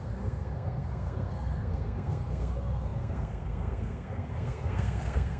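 MAN Lion's City double-decker bus under way, heard from inside the cabin: a steady low drone from the diesel engine and drivetrain, with tyre noise from the wet road.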